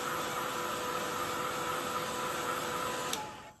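Craft heat tool running, a steady fan whirr with a motor whine, blowing hot air to dry ink on card. It is switched off a little over three seconds in and winds down briefly.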